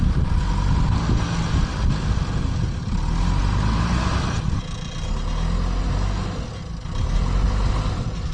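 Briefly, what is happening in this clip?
JCB backhoe loader's diesel engine running under load, swelling and easing as the machine works, with irregular low knocks throughout.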